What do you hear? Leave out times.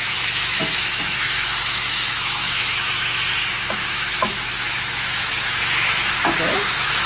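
Lion's mane mushroom steaks with sliced onion and red bell pepper sizzling steadily in a hot cast-iron skillet as they are pressed down with a wooden spatula to squeeze out their water.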